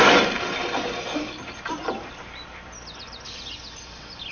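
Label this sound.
falling spotlight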